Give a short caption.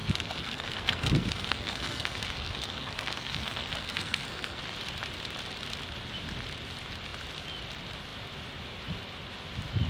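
Eurasian beavers gnawing and chewing on branches, heard as irregular crackling clusters of small crunching clicks over a steady hiss of flowing river water.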